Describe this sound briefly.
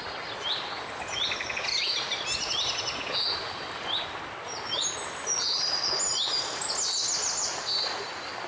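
Songbirds singing.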